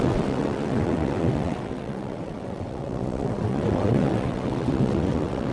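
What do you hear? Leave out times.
Wind buffeting the microphone over waves washing onto a sandy shore.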